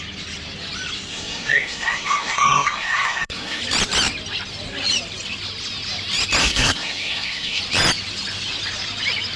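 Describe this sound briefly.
A flock of caged pet birds (budgerigars, zebra finches, conures and lovebirds) chirping and chattering together in a constant high twittering.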